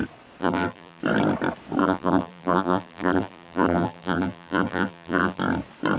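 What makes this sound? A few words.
pig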